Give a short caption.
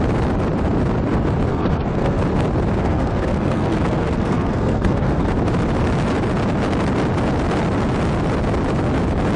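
Steady rushing wind on the microphone and road noise from a car driving along, even throughout.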